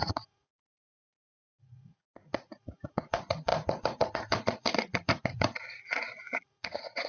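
Clear slime with makeup mixed into it, worked by hand: a fast run of sharp sticky pops and clicks, about ten a second, for a few seconds, then a few softer, irregular squishes.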